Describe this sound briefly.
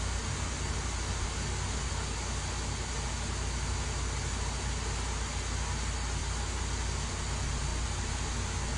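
DJI Mavic Pro's internal processor cooling fan running steadily: a constant whir with a faint high tone over a low hum. It is a sign that the fan, which had stopped working, is running again.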